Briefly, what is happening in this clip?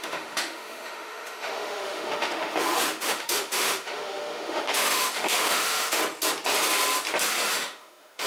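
Epson EcoTank ET-5850 inkjet printer starting up and printing a two-sided job. Feed rollers whir and the print head carriage sweeps back and forth in quick passes, with short regular dips between them.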